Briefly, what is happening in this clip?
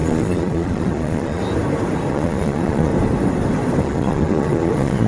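Passenger train running along the track, heard from an open carriage window: steady, loud running noise of the wheels on the rails.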